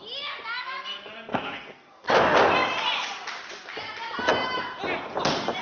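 Wrestlers' bodies hitting the ring canvas: one heavy thud about two seconds in, with lighter knocks around it, between women's high-pitched shouts.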